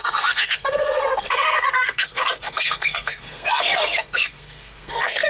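A woman laughing in short, high-pitched bursts, mixed with some talk.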